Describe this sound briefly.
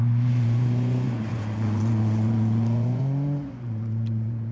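Peugeot 106 rally car's four-cylinder engine pulling under load, its pitch rising.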